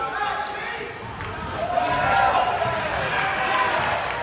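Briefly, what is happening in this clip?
Game sound in a gymnasium during a basketball game: voices calling out and shouting across the court, with a basketball bouncing on the hardwood floor.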